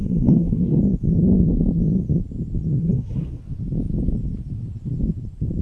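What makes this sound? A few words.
footsteps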